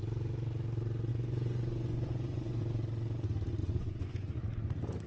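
ATV engine running steadily at riding speed, a close, rapid low pulse.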